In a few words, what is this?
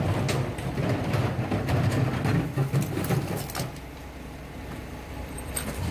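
garbage truck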